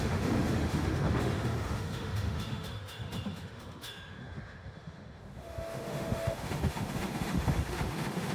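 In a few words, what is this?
freight train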